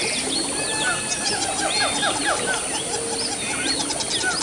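A chorus of several birds calling at once: overlapping short whistles and chirps, with fast runs of repeated notes.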